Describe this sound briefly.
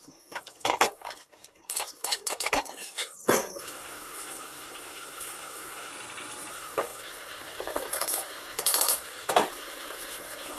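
Irregular metallic clinks and knocks as the rusty parts of a bench drill press are handled and knocked while it is taken apart by hand.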